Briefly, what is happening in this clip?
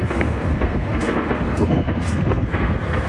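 Distant fireworks display.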